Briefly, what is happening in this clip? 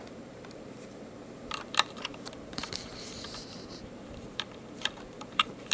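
Light plastic clicks and taps of hands handling Lego parts close to the microphone.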